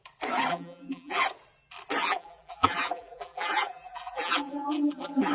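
Hand file rasping across the teeth of a handsaw blade, sharpening them, in short even strokes a little more than once a second.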